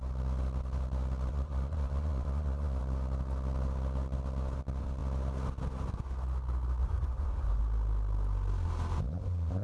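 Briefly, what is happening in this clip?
Fiat 500 Abarth's 1.4-litre turbocharged four-cylinder, fitted with a catless downpipe and a Ragazzon cat-back exhaust with twin mufflers, heard from inside the cabin: a steady drone while cruising at low revs.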